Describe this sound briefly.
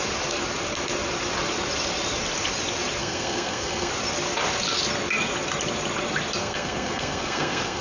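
Cake doughnuts deep-frying in oil brought to about 170 °C: a steady sizzle of bubbling oil, with sharp clicks and pops now and then as they are turned with a wire utensil.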